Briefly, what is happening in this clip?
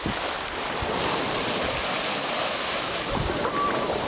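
Small waves lapping and washing up onto a sandy shore as a steady hiss.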